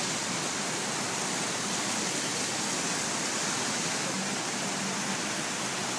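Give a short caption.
Many bubbler fountain jets splashing up and falling back into a shallow pool, a steady even rush of water.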